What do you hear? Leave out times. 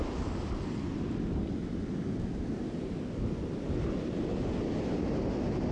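Ocean surf breaking and washing up the beach, with wind buffeting the microphone: a steady rushing noise heaviest in the lows.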